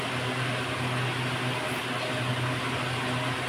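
An air cooler and a fan running together: a steady low hum with an even rush of moving air.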